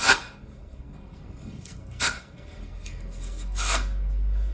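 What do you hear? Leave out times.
Steel notched trowel scraping across tile mastic on the wall.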